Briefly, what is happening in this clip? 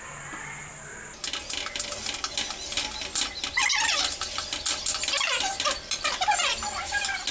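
Kitchen knife chopping and shaving a dark chocolate bar on a ceramic plate: quick clicks and scrapes, with the blade squeaking against the plate a few times in squeaks that fall in pitch.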